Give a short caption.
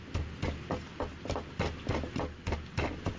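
Wooden pestle pounding roasted chilies, tomatoes and seeds in a bowl.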